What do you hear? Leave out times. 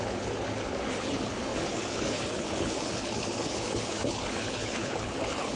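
Beef pieces and spice paste sizzling steadily in a nonstick pot as they are browned in the masala (the kasha stage of a beef curry). Now and then a spatula stirs them, scraping and knocking against the pot.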